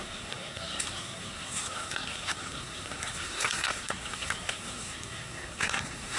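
Plastic bag crinkling and crackling as a baby long-tailed macaque paws and pulls at it. The crackles come in a cluster about three and a half seconds in and again about five and a half seconds in, over a steady outdoor background with faint bird calls.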